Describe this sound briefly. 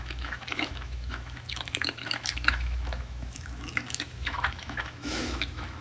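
Close-miked mouth sounds of a person chewing beef tartare and sea urchin nigiri.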